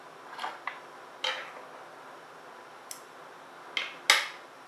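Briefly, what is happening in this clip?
Scissors handled and snipping at wrapping thread on a fishing rod: a handful of short metallic clicks and snips.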